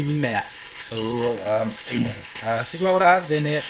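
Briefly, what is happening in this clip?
A man talking over the steady sizzle of food frying in a pan.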